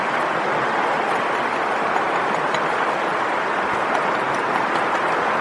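Steady rush of flowing river water, even and unbroken, with faint light scratches of a hand tool carving soft tufo stone.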